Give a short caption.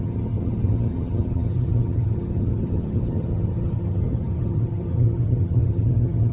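Euro NASCAR stock car's engine idling steadily after start-up, a deep even rumble heard from inside the cockpit.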